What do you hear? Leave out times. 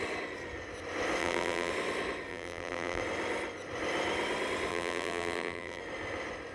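A 1/14-scale radio-controlled CAT excavator at work.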